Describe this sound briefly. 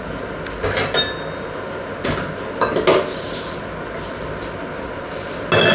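Kitchen containers, cups and lids being handled on a wooden worktop: a handful of separate clinks and knocks.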